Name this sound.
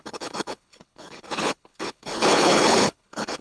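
scratching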